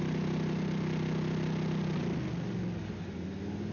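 Carbureted 427 V8 of a Contemporary Cobra replica running during an ignition-timing check. It holds steady revs, the revs drop away about two seconds in, and they pick back up near the end.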